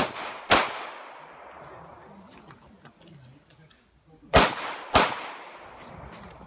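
Pistol shots fired as two quick pairs: two shots about half a second apart, then after a pause of nearly four seconds two more, each shot ringing out and dying away.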